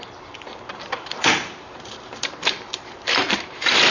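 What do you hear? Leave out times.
A stiff sliding screen door being worked open: a series of clacks and knocks from its frame.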